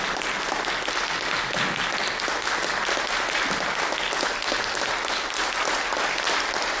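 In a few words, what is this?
applause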